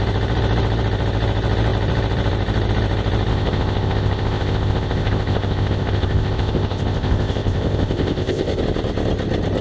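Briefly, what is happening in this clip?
1986 Suzuki GS550L's air-cooled inline-four idling steadily while warming up after a cold start.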